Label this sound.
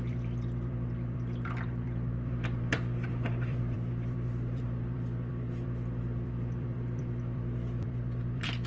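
pepper grinder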